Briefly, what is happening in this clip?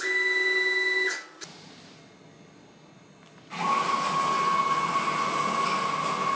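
Homemade CNC router's motors running with a steady high whine in three stretches, the pitch lower each time.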